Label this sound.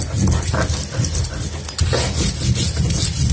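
spatula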